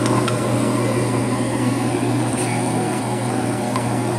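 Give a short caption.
Steady whirring hum of a fan, with a few light clicks scattered through.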